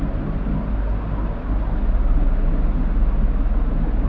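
Room tone from the narrator's microphone: a steady hiss with a low hum underneath.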